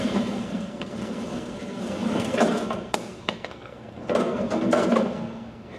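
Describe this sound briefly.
Indistinct voices talking on and off over a steady low hum.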